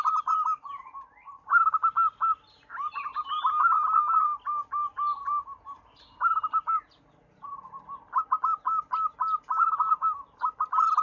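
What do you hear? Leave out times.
Zebra doves (perkutut) cooing.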